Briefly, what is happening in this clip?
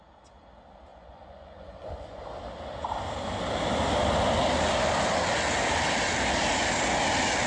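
Passenger train of Thello coaches passing through the station at speed.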